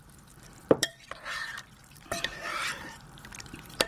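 A spoon clinking a few times against the crock pot, with wet plops and squelches as canned beef and its juice are spooned onto the stew.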